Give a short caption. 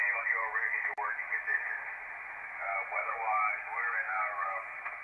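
Single-sideband voice signal on the 20-metre amateur band, received by an Icom IC-7300 transceiver tuned to 14.235 MHz upper sideband: a ham operator's speech heard through the radio, thin and narrow-band with a steady hiss under it.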